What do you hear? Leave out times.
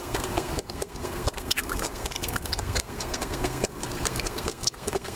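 Close-up crunching and chewing of a hard-frozen milk ice cream bar: dense, irregular crisp cracks and clicks as it is bitten and broken up in the mouth, over a steady low hum.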